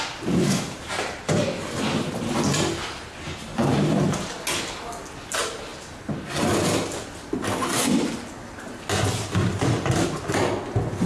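Long-handled metal scraper dragged and pushed along the metal floor of a steam wax press chamber, through the dark residue left from melting old black brood combs. Irregular scraping strokes, about one a second, with an occasional knock.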